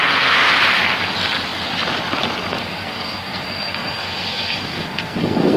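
Wind buffeting the microphone, a strong gust of hiss in the first second and a short low buffet about five and a half seconds in, over the faint steady sound of a distant diesel locomotive approaching.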